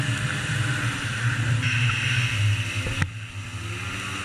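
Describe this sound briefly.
Krash 50 Cal stand-up jet ski's two-stroke engine running under way, its pitch climbing and falling again and again as the throttle is worked.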